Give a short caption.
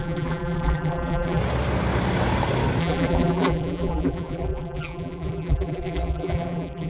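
Heavy diesel tipper lorries and road traffic: a steady low engine drone underneath.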